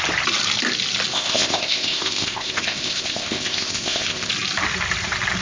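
Diced onion sizzling and crackling in hot oil in a nonstick wok, with a spatula stirring and scraping it around the pan. The onion is being sautéed until translucent.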